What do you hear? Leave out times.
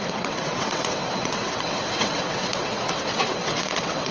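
Meat sizzling on a wire grill over an open fire, with the fire crackling and popping in sharp, irregular snaps throughout.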